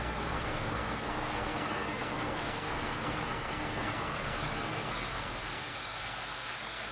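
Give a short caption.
Oxy-fuel cutting torch flame hissing steadily while the steel plate is heated.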